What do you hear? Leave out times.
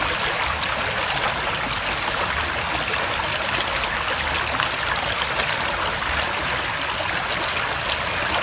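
Running water, a steady trickling rush with small splashing ticks scattered through it.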